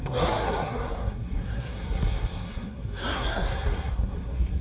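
A person's heavy breathing close to the microphone: two long breaths about three seconds apart, over a steady low rumble.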